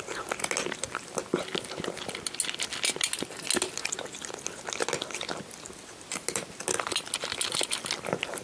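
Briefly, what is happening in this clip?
Someone biting and chewing raw cucumber: a run of irregular crisp crunches, with a few louder ones scattered through.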